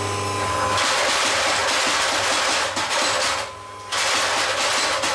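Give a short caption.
Steady electric hum.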